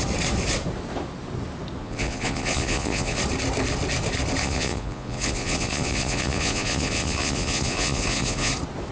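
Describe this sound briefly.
Unpeeled yellow apple being grated by hand on a grater.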